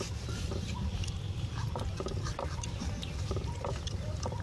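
Macaques handling food on a plastic tray: scattered light clicks and taps with a few short squeaks, over a low steady rumble.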